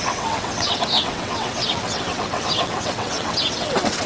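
Birds chirping faintly, many short high chirps repeated throughout.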